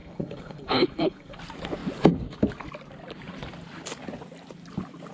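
Kayak paddling in a calm channel: paddle blades splashing and water dripping, with a few short sharp knocks scattered through.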